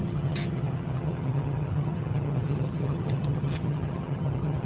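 Steady low mechanical hum from a stationary truck, with a few faint clicks.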